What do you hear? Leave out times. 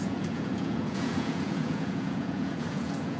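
Steady hum and rush of air from a biosafety cabinet's blower fan.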